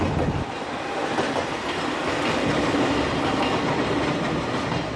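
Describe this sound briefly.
JR Shikoku 2000 series diesel multiple unit moving off under power.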